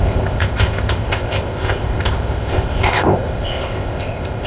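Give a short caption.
Small metallic clicks and taps as a perforated metal-framed board is lowered into the opened VCR chassis and seated over the video head drum.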